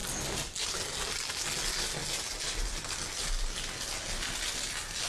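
Long strip of 3M blue painter's tape being peeled off a painted wall: a faint, continuous crackling rip with small ticks and a sharper snap about half a second in.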